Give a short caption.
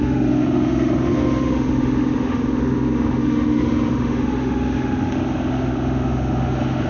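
A small coastal cargo ship's diesel engine is heard across the water as a steady low hum, with wind on the microphone and the wash of waves.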